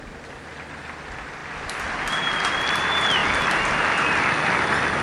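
Audience applauding, swelling about one and a half seconds in and dying away near the end, with a brief high thin tone over it around the middle.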